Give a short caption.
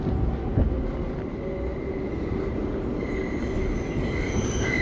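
New York City subway express train.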